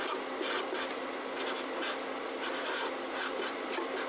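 Felt-tip marker pen writing on paper: a string of short, faint scratching strokes as the letters and figures are drawn.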